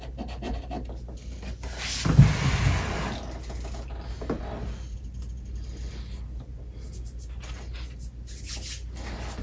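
Soft pastel sticks being handled: small scratching clicks and rubbing, with a louder rustle and knock about two seconds in, over a low steady hum.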